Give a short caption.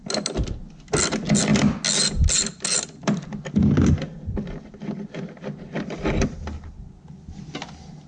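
Socket ratchet on an extension clicking in quick runs as the 13 mm battery hold-down bracket bolt is loosened, with lighter clicks of metal parts being handled in between.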